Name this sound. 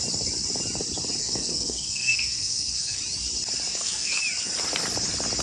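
insects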